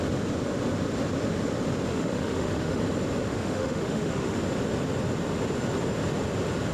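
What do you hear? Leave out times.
Ride noise inside an R179 subway car on the move.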